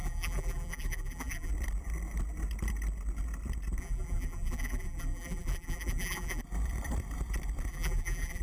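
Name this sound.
mountain bike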